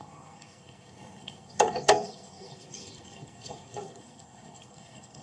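Two sharp clicks close together about two seconds in, then a few faint ticks: small pump parts being picked up and handled on a metal work table.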